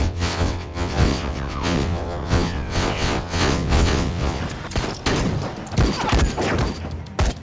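Gunfight: many pistol shots from several guns, fired in quick succession with only brief gaps.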